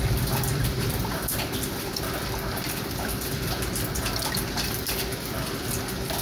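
Light rain: scattered raindrops falling, heard as irregular sharp ticks and drips over a soft steady hiss.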